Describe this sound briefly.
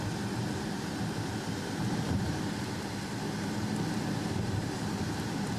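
Car being driven, heard from inside the cabin.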